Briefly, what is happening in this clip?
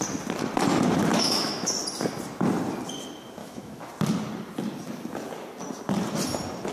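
A futsal ball being kicked and striking the floor and walls of a gymnasium.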